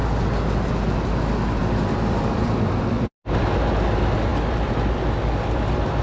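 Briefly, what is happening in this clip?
Goodman 5-ton air-conditioner condensing unit running, a steady drone of its outdoor fan and compressor with a low hum. A few clicks.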